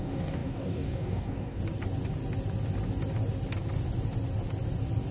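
Steady low rumble and road noise of a moving vehicle heard from inside the cabin, with a few faint clicks, the clearest a little over halfway through.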